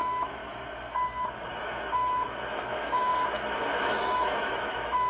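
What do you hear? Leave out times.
CHU time-signal station on 3330 kHz, heard through a Kenwood R-5000 shortwave receiver on an MLA-30 magnetic loop antenna.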